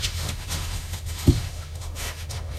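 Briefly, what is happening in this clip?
Soft rubbing and rustling of knit fabric being handled at a sewing machine.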